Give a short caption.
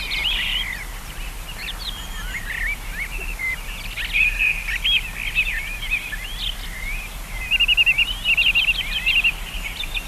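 Several small birds chirping and twittering without a break, in quick overlapping bursts of high notes, over a faint steady low hum.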